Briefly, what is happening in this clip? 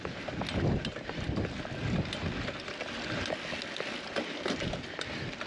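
Mountain bike ridden over a dirt trail: steady tyre-on-ground noise with many sharp rattling clicks, under wind on the microphone.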